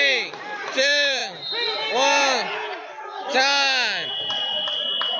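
People shouting at the bout in four long, drawn-out yells that rise and fall in pitch. Near the end a steady high-pitched tone sounds for about two seconds as the period's clock runs out.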